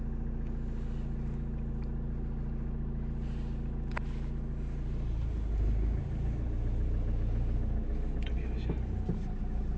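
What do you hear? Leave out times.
Car engine heard from inside the cabin, running with a steady low hum.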